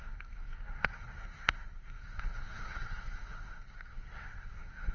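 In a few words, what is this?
skiing wind noise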